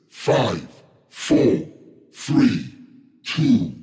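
A voice making breathy sigh-like sounds, repeating evenly about once a second.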